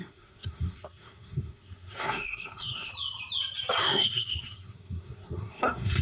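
A bird calling: a quick run of high chirps, each falling in pitch, from a little under two and a half seconds in to nearly five. Two short rustling noises come through about one and a half and three and a half seconds in.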